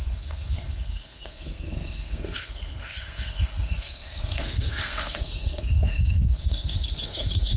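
Wind buffeting the microphone in uneven low rumbles, strongest about six seconds in, with small birds chirping and a fast trill near the end.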